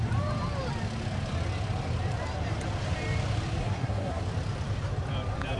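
Chatter from a crowd of people over a steady low rumble, with no single voice standing out.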